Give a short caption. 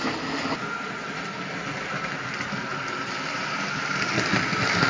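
Hornby A4 Pacific model locomotive running laps of the layout with its coaches: a steady electric motor whine over the rattle of wheels on the track.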